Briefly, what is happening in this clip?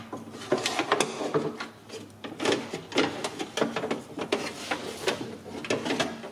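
Replacement window regulator in a BMW E46 front door being worked by hand into the door cavity: irregular scraping, rubbing and clunking of metal against the door's sheet-metal inner panel.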